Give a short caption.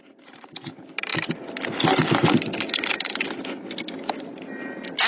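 Cordless impact driver driving screws through a steel anchor plate into the wooden mudsill in two short runs.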